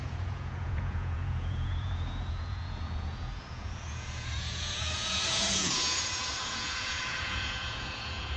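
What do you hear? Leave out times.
Arrma Senton 3S RC truck, powered by a TP 2900kv brushless motor on a Castle XLX controller, making a high-speed pass.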